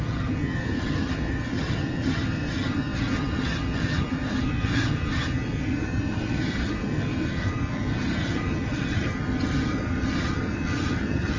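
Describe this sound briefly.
Manscaped Lawn Mower 4.0 battery body trimmer buzzing steadily as it is run over the stomach, trimming body hair.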